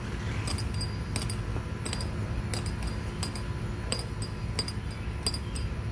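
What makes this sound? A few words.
chain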